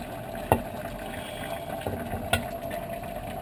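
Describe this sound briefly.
Wooden spoon scraping strips of raw squid off a plate into a cast-iron pot of simmering ragout.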